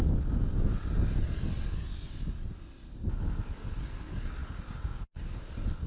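Wind rumbling on an outdoor camera microphone, with a fainter steady hiss above it. The sound drops out for an instant about five seconds in.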